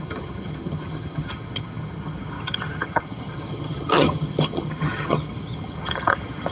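Scattered clicks and knocks, with one loud thump a little past halfway, over a faint low steady hum.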